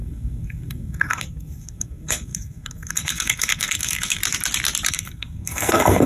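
Hands rummaging in a cardboard box of marker and spray-paint supplies. A sharp click comes about two seconds in, then a couple of seconds of fast, crinkly rustling and clicking of packaging, and a few louder knocks near the end as items are handled.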